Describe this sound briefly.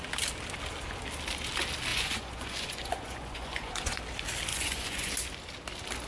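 Mountain bike tyres crunching over dry leaves, twigs and dirt as a file of riders passes close by, with many irregular crackles and snaps.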